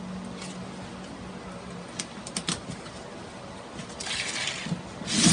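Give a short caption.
Handling noises from a plastic mesh mounting board and its sphagnum moss ball: a few light clicks, a short rustle.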